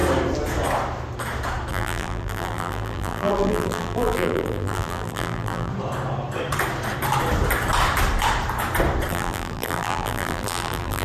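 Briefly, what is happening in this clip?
Table tennis rallies.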